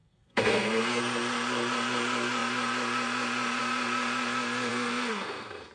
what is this
It is a sound that feels thunderous, at the beginning it is very strong but at the end it is perceived as it loses its power and turns off. Had to be activated by someone when turning on the mini blender.
Blender, food, juices, kitchen, mini-blender, shakes